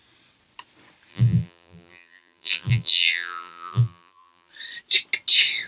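Short breathy, whispered vocal noises, a couple of them sliding down in pitch, with a few brief low sounds in between, heard over a video call.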